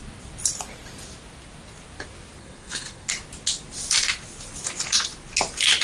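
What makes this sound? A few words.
piping bag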